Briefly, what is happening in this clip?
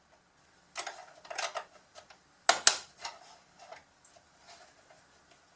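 Screwdriver and probe clicking, tapping and scraping against the hard plastic housing of a Bruder CAT D11 toy bulldozer while prying at its snap-fit tabs: irregular clicks and short scrapes.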